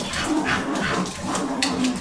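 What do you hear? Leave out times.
Dogs barking during rough play.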